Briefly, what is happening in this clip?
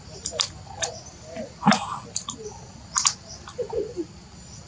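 A macaque chewing lotus seeds.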